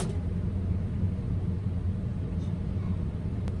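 A steady low rumble, with a sharp click just after the start and a fainter one near the end.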